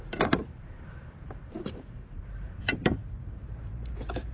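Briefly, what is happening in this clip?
Irregular clicks and knocks of fishing tackle and hull on a kayak while a hooked barracuda is played on rod and reel.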